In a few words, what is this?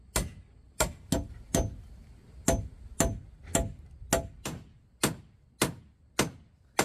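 tool strikes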